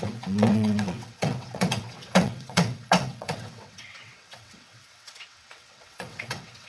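A wooden cooking stick knocking against a metal pot as ugali is stirred and turned: a run of sharp knocks, about two to three a second, thinning to occasional light taps after about three and a half seconds. A short hummed voice about a second in.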